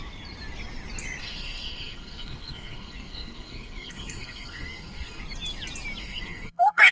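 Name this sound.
guinea pig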